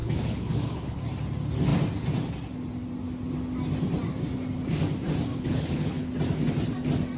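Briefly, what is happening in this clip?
Inside a moving Alexander Dennis Enviro 400 double-decker bus: the drivetrain runs with a steady drone that drops out and returns in long stretches. Road noise rises and falls as the bus pulls away and slows, with scattered knocks and rattles from the body.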